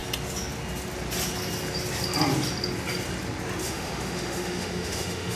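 Several dogs milling about on a tiled floor, claws clicking on the tiles, with a brief dog whine about two seconds in.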